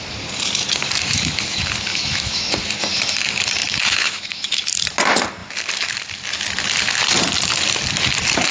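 Plastic courier mailer and its inner plastic bag crinkling and rustling as they are handled and pulled open by hand, in irregular crackles with a sharper, louder crackle about five seconds in.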